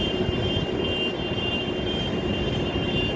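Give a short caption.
E217-series electric commuter train running into the station at speed: a steady rumble of wheels on rails, with a steady high-pitched tone over it.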